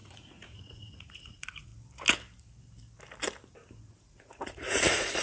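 Close-up eating sounds of instant fried noodles: soft chewing with a couple of sharp clicks, then a loud noisy slurp of noodles drawn into the mouth from about four and a half seconds in, lasting over a second.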